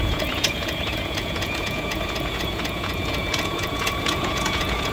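Stuart Williamson model vertical steam engine running on live steam: a faint, fast, even mechanical ticking and clatter. The little tick comes from the eccentric rod working on its eccentric sheave.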